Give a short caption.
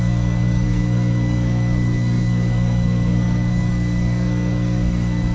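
Steady low electrical mains hum with a faint hiss and a thin, steady high-pitched tone over it.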